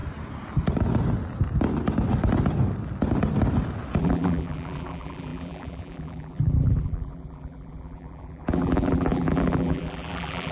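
Fireworks display going off: several clusters of sharp cracks and bangs, a single low boom about seven seconds in, and a steady hiss near the end.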